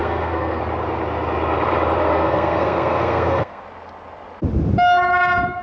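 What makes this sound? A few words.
locomotive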